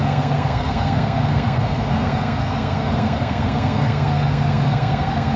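Steady low machine hum, even throughout, with a faint click near the end.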